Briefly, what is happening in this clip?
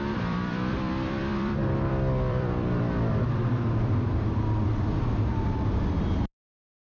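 Small-block V8 of a drag-radial car heard from inside the cockpit.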